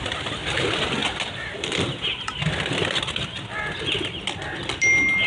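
A flock of domestic pigeons flapping their wings as they fly and settle, with many scattered sharp wing claps. A steady high tone sounds for about a second, about four and a half seconds in.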